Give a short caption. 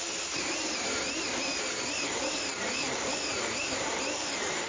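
Onegreen 36V brushless cordless chainsaw, on slightly discharged batteries, cutting down through a 300 mm square timber beam: a steady electric motor whine whose pitch wavers as the chain loads in the wood.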